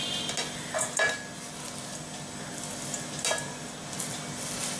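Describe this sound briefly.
Damp grated potato being tipped and brushed off tissue paper into a stainless steel bowl: soft paper rustling and crackling.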